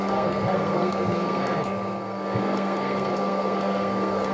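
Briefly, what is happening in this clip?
Hot-air popcorn popper running, its fan motor giving a steady whirring hum.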